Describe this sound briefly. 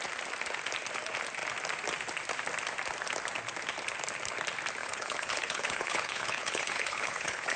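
Audience applauding: dense, steady clapping from a crowd of many people.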